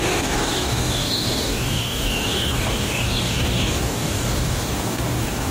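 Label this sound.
bird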